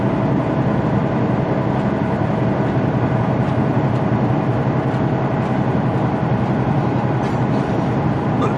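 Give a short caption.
Steady drone of a semi-truck's diesel engine and tyre noise heard from inside the cab while cruising at town speed, with a few faint steady tones running through it.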